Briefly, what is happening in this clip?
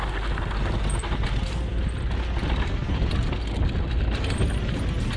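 Wind rumbling on the microphone over the rolling and rattling of a downhill mountain bike on a dirt track.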